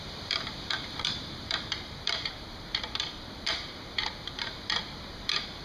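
Deer antlers tapped and ticked lightly together in soft rattling, giving a string of sharp, irregular clicks that begins about half a second in. This is the gentle antler rattling that imitates bucks' light sparring, used early in the season to draw deer in.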